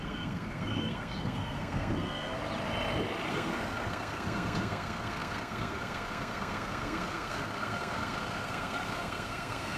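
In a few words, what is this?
reversing alarm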